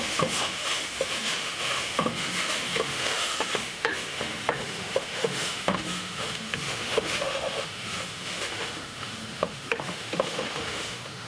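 Wooden spoon stirring saltfish and chopped vegetables in a metal pot, with irregular knocks and scrapes of the spoon against the pot over a steady sizzle of frying.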